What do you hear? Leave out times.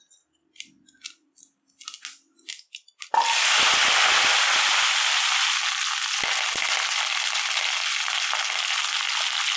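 A few light clicks of seeds and dal dropped into oil.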